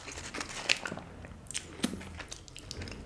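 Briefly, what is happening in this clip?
A person biting into and chewing a sausage wrap close to the microphone: irregular wet chewing and mouth clicks, with a few louder bites.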